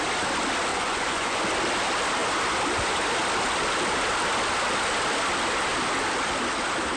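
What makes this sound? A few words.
water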